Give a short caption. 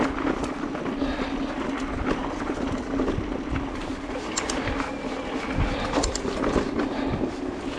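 Electric mountain bike rolling down a rough dirt trail: tyre noise with a constant rattle of small clicks and knocks from the bike over the bumps, and a steady low hum.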